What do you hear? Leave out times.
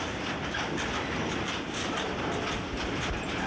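Freight train of hooded steel-coil wagons rolling past at close range. A steady rumble with the dense clatter of wheels over the rails.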